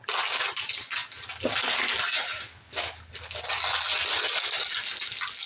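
Thin layer of hot ghee crackling and sizzling in a steel pan. It starts suddenly about a third of a second in, with a brief lull about three seconds in.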